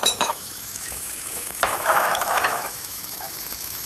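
Apple and onion slices and pike-perch fillets sizzling in butter in two frying pans, with a steady high hiss. A fork and wooden spatula stir and scrape in one pan, with a few sharp clacks right at the start and a louder scrape about two seconds in.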